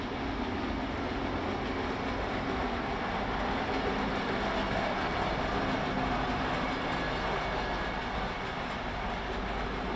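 Tka7 rail truck's diesel engine running as it drives past along the track, with its wheels rumbling on the rails. It grows louder toward the middle, loudest about three and a half to six and a half seconds in as it passes closest, then eases off.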